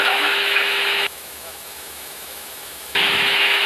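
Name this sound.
radio hiss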